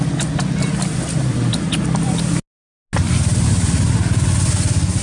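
A motor vehicle's engine running with a low, steady hum, with a few faint clicks in the first couple of seconds. The audio drops out completely for about half a second midway, then the hum resumes.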